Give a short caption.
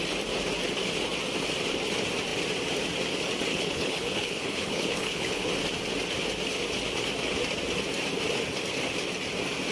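Heavy rain pouring steadily onto wet pavement, a constant even hiss.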